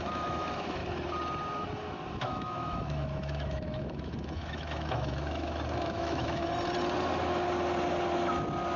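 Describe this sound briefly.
Cat 257B compact track loader's diesel engine running as the machine drives and turns on its tracks, with a whine that rises and falls.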